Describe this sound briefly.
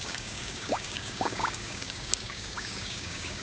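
Koi pond water trickling steadily over a low hum, with irregular small splashes and slurps at the surface where koi mouth at the water's edge, a dozen or so scattered through the stretch.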